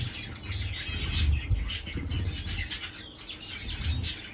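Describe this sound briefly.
Mixed flock of aviary finches chirping and twittering, many short high calls overlapping without a break, with occasional low bumps underneath.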